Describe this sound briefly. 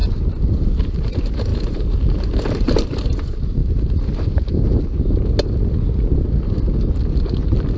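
Mountain bike riding fast down a dirt trail: heavy wind buffeting on the action camera's microphone and tyre rumble, with frequent rattles and knocks from the bike over bumps.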